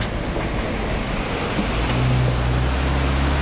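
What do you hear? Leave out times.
Jeep Wrangler engine running at low revs while crawling a gravel trail, its note stepping up and down with the throttle over steady tyre and road noise, with a few short knocks from the rough ground.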